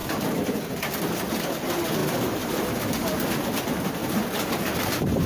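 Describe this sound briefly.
A flock of domestic pigeons cooing continuously, many birds overlapping, with scattered short clicks among them.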